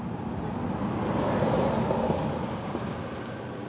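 Rushing noise of a vehicle passing, swelling to a peak about two seconds in and then fading.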